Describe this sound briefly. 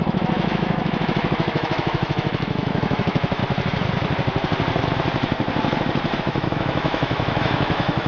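Two Boeing CH-47F Chinook twin-turbine tandem-rotor helicopters flying over, their rotor blades beating rapidly over the turbine whine.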